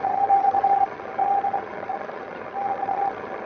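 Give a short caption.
Morse code (CW) signal received on an SBE SB-36 HF transceiver tuned to the 20-metre CW band.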